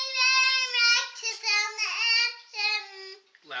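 A young girl singing in a high, thin voice, holding long notes and sliding between pitches for about three and a half seconds. An adult says "Louder" near the end.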